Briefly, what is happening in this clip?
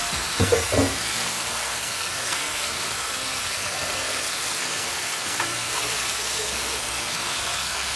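Raw chicken pieces sizzling in hot oil in a pot, a steady hiss.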